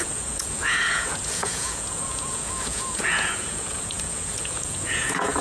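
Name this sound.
mortar and pestle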